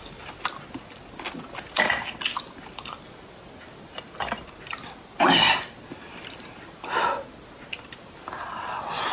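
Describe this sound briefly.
Oysters being slurped from the shell and chewed, with wet mouth sounds and many small clicks.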